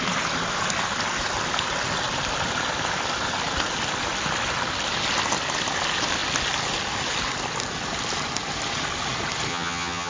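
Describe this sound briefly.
A stream running steadily, with sharp crackles from the wood campfire now and then.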